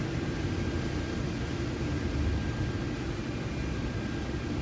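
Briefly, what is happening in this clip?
Cockpit noise inside a C-17 Globemaster III on the runway: a steady low rumble from its four Pratt & Whitney F117 turbofan engines and the airframe.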